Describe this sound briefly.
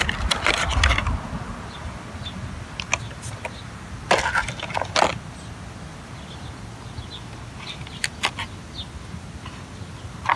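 Cardboard phone-case box being opened and its clear plastic tray handled: scattered clicks, scrapes and crinkles.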